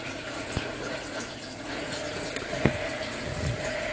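A steady faint hiss with a couple of light clicks, about a second in and near three seconds, of a metal fork against a small plastic turtle tank.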